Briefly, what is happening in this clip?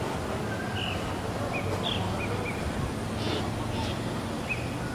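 Birds chirping, a scattered series of short high chirps, over a faint, steady outdoor background.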